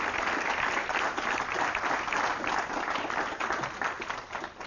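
Live audience applauding, a dense patter of many hands clapping that fades out near the end.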